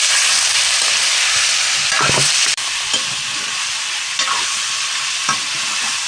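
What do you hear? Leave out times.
Chicken pieces sizzling in hot oil in a steel karahi, with a metal ladle scraping and knocking against the pan as it is stirred.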